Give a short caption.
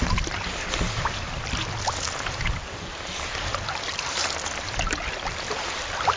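Canoe paddle strokes dipping and splashing in the water at an irregular pace, with wind rumbling on the microphone.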